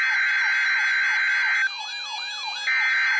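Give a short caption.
Weather alert radio sounding its alarm for a Required Weekly Test on NOAA Weather Radio.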